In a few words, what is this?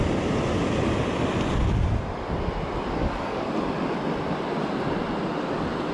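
surf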